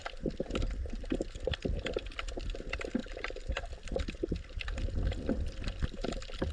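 Underwater sound on a shallow coral reef: irregular sharp crackling clicks over a steady low water rumble.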